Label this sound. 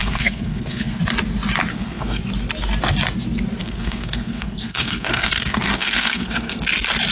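wrapping paper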